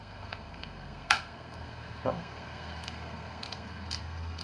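Plastic handling clicks as the hot air brush's black housing and pink collar are fitted back together by hand: one sharp click about a second in, a softer one a second later, then a few light ticks near the end.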